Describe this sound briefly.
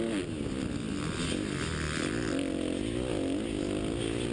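Motocross bike engine revving up and down again and again as it is ridden hard around a dirt track.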